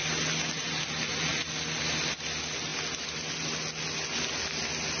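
Steak and melting butter sizzling in a very hot pan, a steady, dense frying hiss. A box fan running on high hums steadily underneath.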